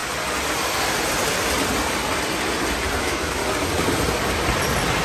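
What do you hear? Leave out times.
O gauge model trains running on three-rail track: a steady, even rumble and hiss with no distinct clicks.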